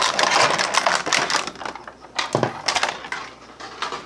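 Clear plastic blister-pack tray crinkling and crackling as a toy piece is pulled out of it, with two sharp clicks a little after halfway.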